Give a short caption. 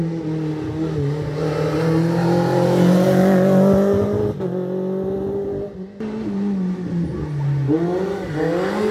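Rally car engines revving hard through a tight bend. The engine note rises and falls with the throttle and gear changes.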